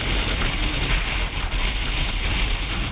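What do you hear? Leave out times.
Motorcycle on the move: a steady rush of wind on the microphone over the engine and road noise, with a deep rumble and hiss throughout.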